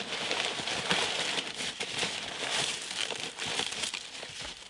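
Packaging rustling and crinkling as a small parcel is opened and unpacked by hand, a continuous rustle with many small crackles that dies away near the end.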